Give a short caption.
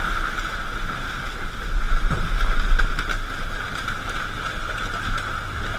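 Water splashing as a school of jack crevalle and pelicans churn the surface beside the dock.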